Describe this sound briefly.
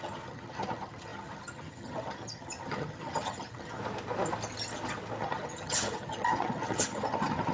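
Small plastic hand-cranked ramen noodle machine being turned.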